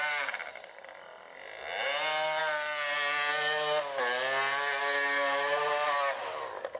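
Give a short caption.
Honda MTX 125 two-stroke single-cylinder dirt bike engine revved hard and repeatedly, its pitch rising and falling as the rear wheel spins and slides in deep snow.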